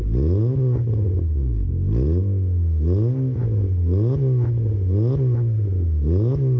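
Honda City's four-cylinder engine breathing through an aftermarket cat-back exhaust, revved repeatedly while stationary: about six blips, each rising to around 4,000 rpm and dropping back, a little over a second apart.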